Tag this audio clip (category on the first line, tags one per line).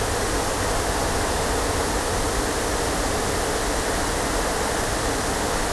Soundscapes > Nature
natural-soundscape
field-recording
soundscape
meadow
raspberry-pi
alice-holt-forest